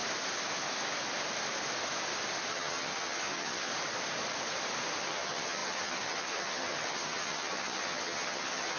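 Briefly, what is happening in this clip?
Mountain creek rushing, a loud, steady hiss of fast water that never lets up.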